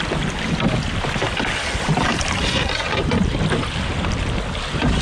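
Canoe under sail through choppy water: waves slapping and splashing against the hull, with several sharper slaps, over a steady low rumble of wind on the microphone.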